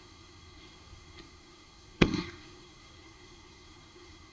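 Standard Fireworks Liberty small roman candle firing a single star with a sharp pop about two seconds in, followed by a brief tail. It is one shot in a sequence spaced about three seconds apart.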